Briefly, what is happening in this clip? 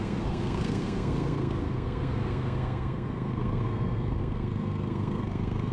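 Motorcycle engine running steadily while riding, its pitch shifting up and down at times with the revs.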